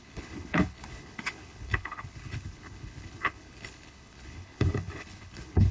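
Paper and card strips being handled and pressed together on a craft table: faint rustling and scratching with a few sharp taps and clicks, the loudest just before the end.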